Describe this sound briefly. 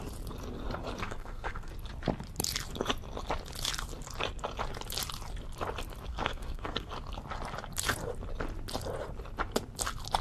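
Close-miked mukbang eating sounds: a person chewing and slurping saucy noodles, with a dense run of wet mouth clicks and smacks.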